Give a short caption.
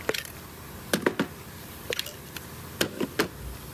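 Scattered short plastic clicks and knocks, singly and in small clusters, as the coil-on-plug ignition coils are pulled out of the spark plug wells of a Volkswagen Jetta GLI engine.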